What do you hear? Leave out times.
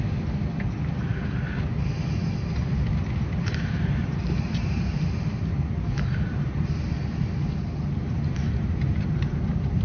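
Steady low rumble of a vehicle being driven, heard from inside the cab: engine and tyre noise on the road.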